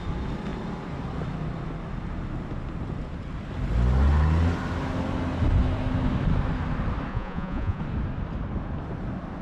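An engine speeding up with a rising pitch about three and a half seconds in, then holding steady for a few seconds before fading, over low wind rumble on the microphone. A sharp low thump comes about five and a half seconds in.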